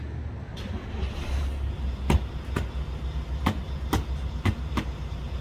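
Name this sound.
vehicle engine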